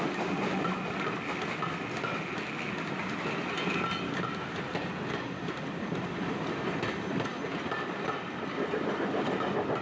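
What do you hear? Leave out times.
Steam-hauled passenger coaches rolling past, wheels clicking over the rail joints amid steam hiss.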